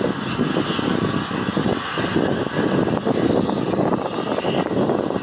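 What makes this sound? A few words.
steam locomotive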